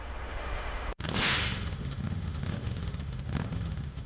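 Wind and engine rumble from an onboard camera on a moving Triumph Tiger 1200 GT Explorer motorcycle, cut off abruptly about a second in. A whoosh transition effect follows, then a steady low rumble carries on.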